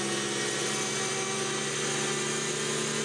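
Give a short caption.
Noble M400's turbocharged engine running under load on a chassis dynamometer at steady, moderate revs.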